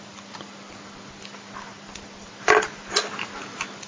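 Hard plastic model-kit parts clicking as hands handle and refit an SD Gundam figure: one sharp click about two-thirds of the way in, followed by a couple of lighter clicks.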